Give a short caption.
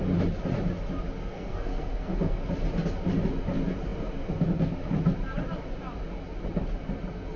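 Cabin sound of a London Underground Central line 1992 Stock train under way, with the rumble and clatter of the wheels on the track.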